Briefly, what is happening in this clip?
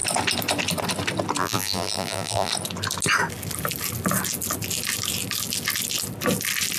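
Close-miked mukbang eating sounds: a person biting into and chewing a grilled sausage and instant noodles, a steady run of quick sharp mouth clicks and chewing strokes.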